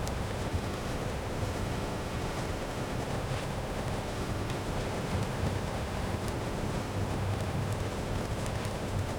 Sound effects > Natural elements and explosions
Rain falling on a porch. Large raindrops dripping. Rain is medium-hard. Recorded with the AT875R Stereo microphone on a Zoom H6